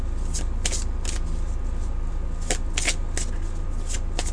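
A deck of tarot cards being shuffled by hand, overhand: irregular short swishes and slaps of cards sliding through the hands, often two or three in quick succession, over a steady low hum.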